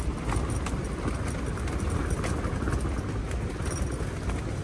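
Strong wind buffeting a Smittybilt Gen 2 roof-top tent: a steady, loud rumble of wind with the tent fabric rattling and snapping in many small irregular clicks.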